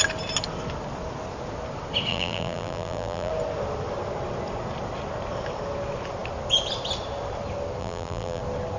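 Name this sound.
ferro rod, birds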